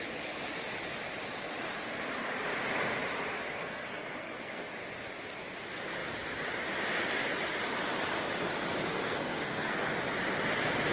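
Ocean surf washing onto the beach, an even rush of breaking waves that swells louder about every four seconds.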